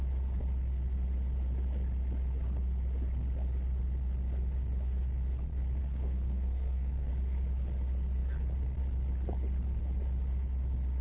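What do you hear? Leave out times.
Steady low rumble of a car driving on a smooth road, heard from inside the cabin: engine and tyre noise at an even cruising speed.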